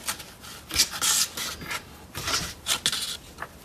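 Two strands of wool yarn being pulled and wrapped around the rim of a paper plate: several short rubbing, scraping sounds of yarn and fingers sliding over the paper.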